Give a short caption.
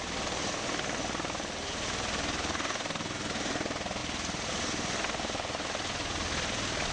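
Military helicopters' rotors and turbine engines running loud and steady.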